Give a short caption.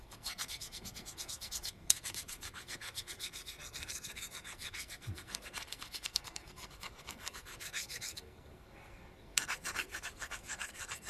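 A steel hand file rasping rapidly back and forth over the rusty blade of a pair of secateurs, scraping the rust off.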